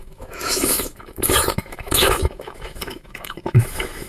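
A mouthful of boiled dumpling being bitten off a fork and chewed close to the microphone, in irregular wet bursts, with a few sharp clicks of the fork against the plate.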